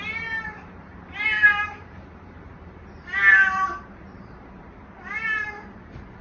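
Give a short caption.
A domestic cat in heat calling.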